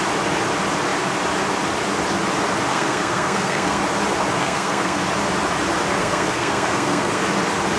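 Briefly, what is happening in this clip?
Steady, unbroken rushing noise at an even level, with a faint low hum under it.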